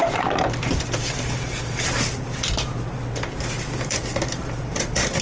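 A short laugh, then scattered light knocks, taps and rustles as a cardboard case of card boxes is picked up and handled, over a low steady hum.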